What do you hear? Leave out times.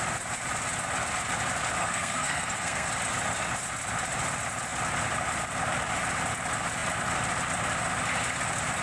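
Twelve-blade organic-waste chopper driven by a small single-cylinder diesel engine, running steadily at working speed while it shreds organic waste for compost, with a few faint knocks.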